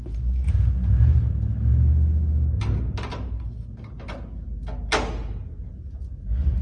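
Screwdriver and metal headlight-mounting parts clicking and tapping as the headlight is screwed into place, with one sharper click about five seconds in. A low rumble comes and goes underneath.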